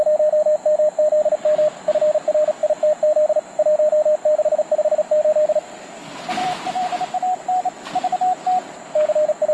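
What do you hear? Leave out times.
Morse code (CW) signals from a Mountain Topper MTR4B QRP transceiver: several stations keying dits and dahs at slightly different pitches, over steady band hiss.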